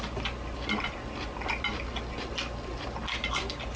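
Metal fork clinking and scraping against a glass salad bowl: a scatter of small irregular clicks, with one sharper clink about three seconds in.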